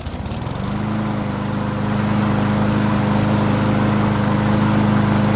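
A Yard Machines walk-behind mower's small overhead-valve four-stroke engine, hot after about five minutes of running, starts on a pull of the rope and comes up to a steady run within about a second. The easy hot start is, as the owner reads it, a sign that the valve lash is more than likely within tolerance.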